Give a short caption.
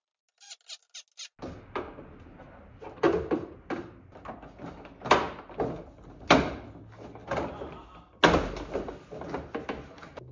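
Plastic push clips of a Honda Civic hatchback's tailgate trim panel snapping into place as the panel is pressed home by hand: a dozen or so separate sharp snaps spread over the stretch.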